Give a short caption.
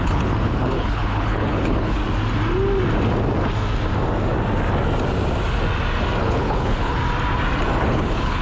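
Steady roar of car traffic echoing in a road tunnel, heard from an electric scooter riding alongside the cars, with a heavy, even low rumble throughout.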